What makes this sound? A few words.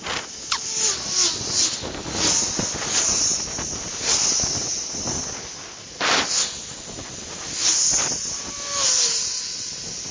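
wind noise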